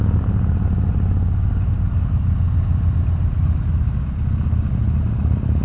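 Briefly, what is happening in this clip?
Harley-Davidson motorcycle's V-twin engine running steadily at cruising speed, with a loud, constant low rumble.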